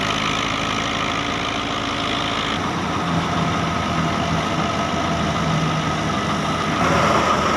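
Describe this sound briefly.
Dabang 85 tractor's diesel engine running steadily under load, driving a wheat thresher through its PTO shaft, with the thresher's drum and belts whirring along with a steady whine.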